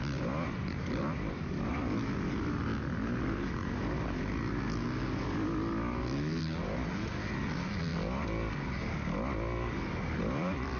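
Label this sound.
motocross bikes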